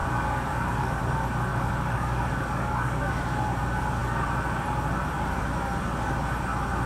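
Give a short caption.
Steady low hum and hiss of room noise, unchanging and without any distinct events.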